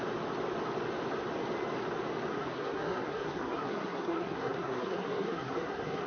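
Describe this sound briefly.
Diesel locomotive engine running steadily, a dense even rumble and hiss that does not change.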